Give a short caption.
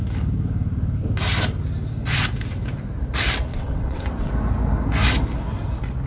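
Sword blade forged from a motorcycle brake disc slicing through a hand-held sheet of paper.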